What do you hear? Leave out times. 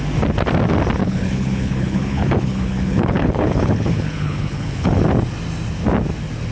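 Safari jeep's engine running steadily on the move.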